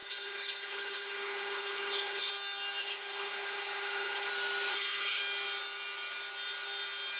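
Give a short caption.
Plunge router with a straight bit running at a steady speed with a constant whine, cutting into a board through a dovetail-jig template. The hiss of the cut swells and drops in several stretches as the router moves from slot to slot.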